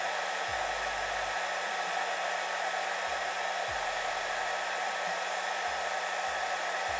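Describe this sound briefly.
Handheld hair dryer running steadily with its nozzle attachment off, blowing into a plastic bottle. An even rush of air with a thin steady whine.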